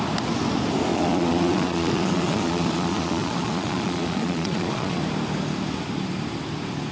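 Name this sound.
ambient noise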